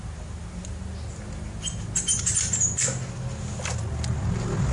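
Handling of a phone chest-strap mount's plastic phone clamp: scattered small plastic clicks and squeaks, with a quick cluster of them a couple of seconds in, over a low steady hum.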